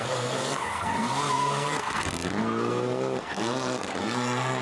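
Rally car sliding through a tight turn, its engine revving hard in rising pulls broken by a short drop at a gear change about three and a half seconds in, with tyres squealing as it slides.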